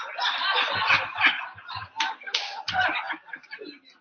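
A room of people laughing, with a few sharp claps a little over two seconds in.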